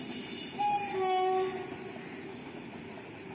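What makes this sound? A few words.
train horn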